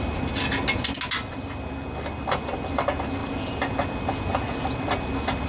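Small metallic clicks and taps as hands handle parts on a Briggs and Stratton lawnmower engine: a quick rattle of clicks about half a second in, then scattered single ticks, over a steady low hum.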